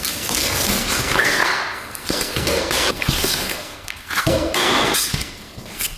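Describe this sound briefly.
Cardboard motorcycle shipping crate being pulled open, its panels scraped, torn and dropped, with repeated thuds.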